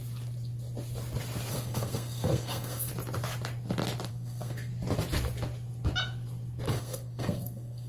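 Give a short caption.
A capuchin monkey handling rubber balloons on a rug: scattered knocks and rubbing as the balloons are grabbed and bumped.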